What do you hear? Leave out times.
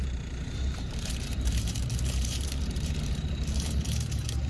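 Land Rover Discovery Td5's five-cylinder turbodiesel running at low revs off-road, its note shifting slightly, with scattered knocks.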